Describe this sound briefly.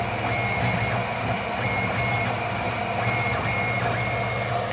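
Aurora I3 3D printer running a print: its fans give a steady hum, and its stepper motors whine in short on-and-off high tones as the print head moves.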